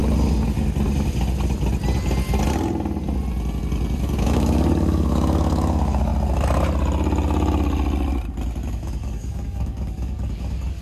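Harley-Davidson Road Glide's built 131 cubic inch V-twin running, revved harder for a few seconds as the bike is ridden up a loading ramp. The engine stops about eight seconds in.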